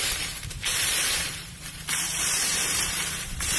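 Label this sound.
rustling leaves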